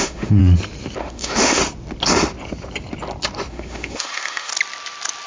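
Close-miked eating of sauced instant fried noodles (Indomie Mi Goreng): several short, wet slurps as noodles are sucked into the mouth, with chewing in between. It is quieter near the end.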